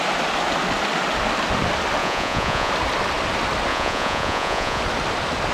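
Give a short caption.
A fell stream rushing steadily.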